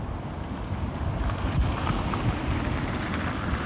Sound effects > Vehicles
Recording of a car near a roundabout in Hervanta, Tampere, Finland. Recorded with an iPhone 14